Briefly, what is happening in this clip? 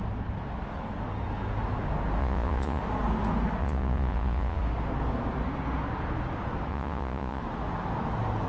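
City street traffic noise: a steady hum of passing cars.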